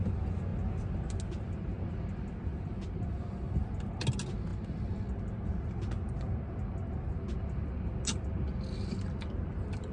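Broken plastic spoon scraping and clicking in a milkshake cup as it is spooned out and eaten from, a few sharp clicks over the steady low hum inside a car cabin.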